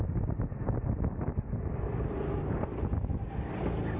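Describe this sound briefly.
Racing kart's engine running at speed, heard from onboard under heavy wind buffeting on the microphone.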